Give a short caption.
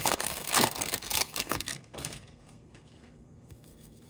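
A foil Yu-Gi-Oh! booster pack wrapper being torn open and crinkled as the stack of cards is pulled out.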